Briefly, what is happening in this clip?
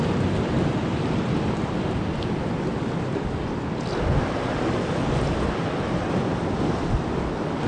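Sea waves washing against a rocky shore, with wind buffeting the microphone and a few brief knocks.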